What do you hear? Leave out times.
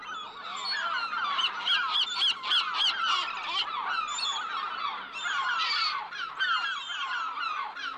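A flock of black-headed gulls calling all at once: many short cries overlapping in a continuous clamour.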